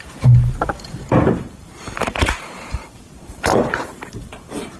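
Handling knocks: a drinking glass and other objects knocked and set down on a table, a string of short sharp clunks with a dull thump about half a second in and the loudest knock about three and a half seconds in.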